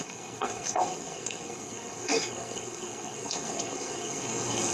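A few light clicks of a metal spatula knocking against a plate as cooked chickpeas are served onto it, the louder ones about a second in and a little past two seconds. Faint, evenly pulsing cricket chirping underneath.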